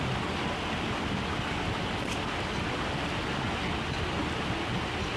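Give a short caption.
Steady noise of running water.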